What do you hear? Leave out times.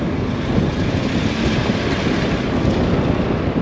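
Car driving on the road: steady tyre and wind noise.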